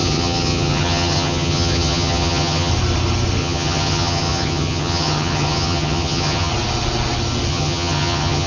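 Small motor of a DIY mini tractor running steadily, a constant low hum with a faint high chirp recurring about once a second.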